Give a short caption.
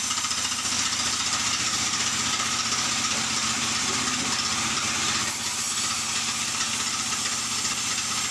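Powered sawmill saw running steadily and ripping a long albasia (sengon) log lengthwise, its engine drone under a dense cutting hiss that shifts in tone a few times as the log is fed through.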